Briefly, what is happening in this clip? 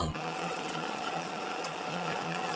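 A steady low kitchen hum.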